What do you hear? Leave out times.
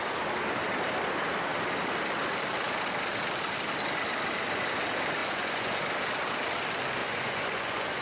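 A column of heavy military vehicles, wheeled rocket launchers and tracked armour, driving past on a city street: loud, steady engine and road noise, with the low engine note shifting as each vehicle goes by.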